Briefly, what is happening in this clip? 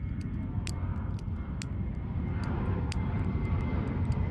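Airplane flying overhead.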